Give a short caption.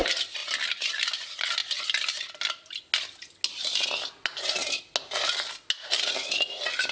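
A ladle stirring a soy and oyster sauce mixture in a wok as it heats, scraping and knocking against the metal over a steady hiss.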